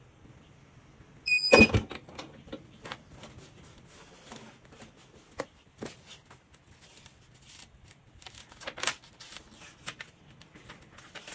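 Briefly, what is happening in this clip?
A clamshell heat press being worked.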